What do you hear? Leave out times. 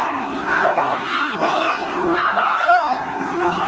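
A large group of army recruits shouting together without a break. After a short pause, a brief whistle blast sounds.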